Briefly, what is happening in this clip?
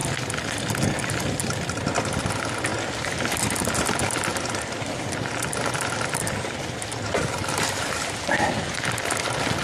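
Bicycle ridden along a rough dirt path: steady tyre noise and rattling from the bike.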